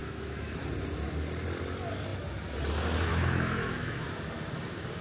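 A motor vehicle drives past close by, its engine and tyre noise swelling to a peak about three and a half seconds in and then falling away in pitch, over a steady low traffic rumble.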